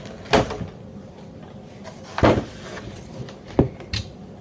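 Cardboard collection box and its clear plastic packaging being handled and unpacked: a few separate knocks and clunks, the loudest about halfway.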